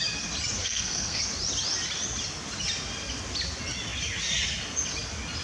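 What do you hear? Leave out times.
Many small birds chirping and trilling over a faint steady outdoor hiss.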